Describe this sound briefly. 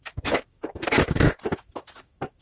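Irregular clicks and knocks of small metal cabinet hardware, hinge mounting plates and screws, being handled and set against the cabinet box, a few louder knocks among them.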